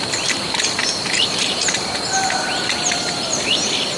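A knife scraping a ferrocerium rod in a few short, sharp strokes, over a steady high insect drone and scattered short bird chirps.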